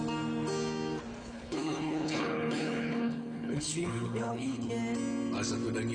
Ketagalan Boulevard, Taipei - Protest
Ketagalan BoulevardTaiwan aborigines protest, Aboriginal singer, Sony ECM-MS907, Sony Hi-MD MZ-RH1
台北市 (Taipei City), 中華民國, 6 August 2010